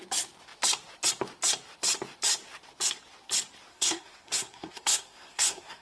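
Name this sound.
hand tool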